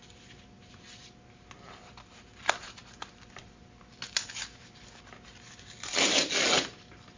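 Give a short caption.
Cardboard mailer being handled, with a few light clicks and rustles.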